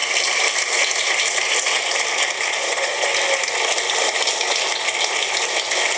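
A large audience applauding steadily, a dense, even clatter of many hands clapping, as the crowd rises in a standing ovation.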